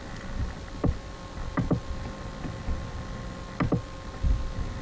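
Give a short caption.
Typing on a computer keyboard, in short runs of key clicks with single clicks spaced out between them.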